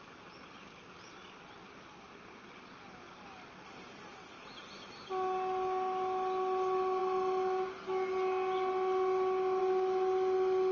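WAG-7 electric locomotive's horn sounding a long steady blast of about six seconds, starting about five seconds in with a brief break partway through, over the low rumble of the approaching goods train.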